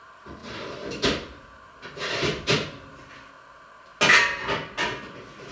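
Clatter and knocks of a low kitchen cupboard being rummaged, its door and the kitchenware inside banging about. It starts about half a second in, with a few knocks, then a quicker, louder run of knocks from about halfway.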